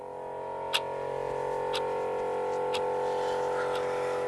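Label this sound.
clock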